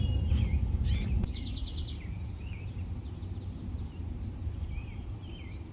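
Several songbirds chirping, with a quick high trill about a second in. Under them, a low rumble on the microphone that eases off after the first second and a half.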